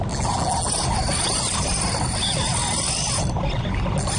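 Fishing line hissing off the reel during a long cast, for about three seconds, cutting off sharply as the lure lands.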